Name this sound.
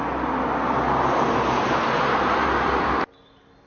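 road traffic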